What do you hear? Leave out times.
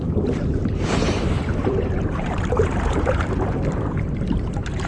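Small sea waves lapping and sloshing at the shoreline, with a few brief rushes of wind noise on the microphone.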